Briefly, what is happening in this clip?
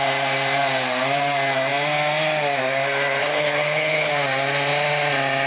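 Stihl chainsaw running at full throttle in a chainsaw mill, ripping lengthwise through an ash log. Its engine note is steady.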